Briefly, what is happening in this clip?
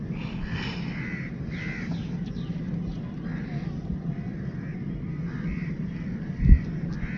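Crow cawing.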